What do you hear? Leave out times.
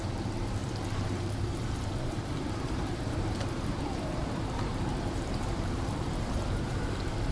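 Hot oil in a deep fryer sizzling and bubbling as twisted kkwabaegi doughnuts fry, over a steady low rumble.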